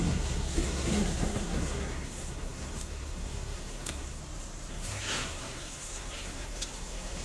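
A steady low rumble, with a few faint clicks and the sounds of someone eating by hand from metal plates.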